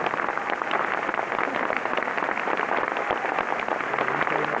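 Crowd applauding: a dense, steady patter of many hands clapping.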